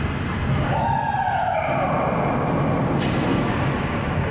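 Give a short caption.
Steady rumbling room noise of a large, echoing ball hockey arena during play.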